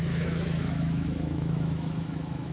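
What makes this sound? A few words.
vehicle engine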